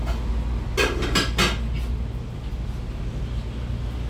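Tableware clinking: a ceramic plate and cutlery or glasses knocked together, three quick clinks with a short ring about a second in, over a low steady hum.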